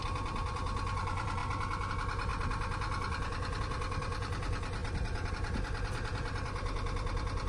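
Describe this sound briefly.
Sailboat's engine running steadily with a constant hum.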